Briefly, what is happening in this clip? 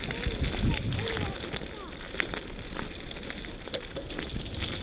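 Bicycle rolling fast over a rough, leaf-covered dirt trail: tyres crunching on grit and the bike rattling.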